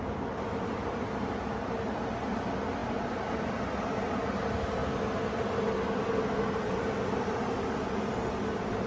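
TriMet MAX light-rail train pulling into an underground tunnel station and slowing to a stop, a steady rumble with a constant hum, loudest about five and a half to six and a half seconds in.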